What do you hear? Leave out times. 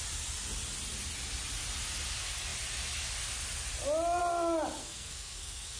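Gravity-feed compressed-air spray guns hissing steadily as they atomise paint, over a steady low hum.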